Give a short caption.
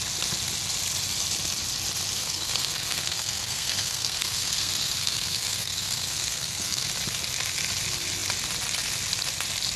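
Baby lamb chops sizzling on a ridged grill pan: a steady hiss of meat and fat frying.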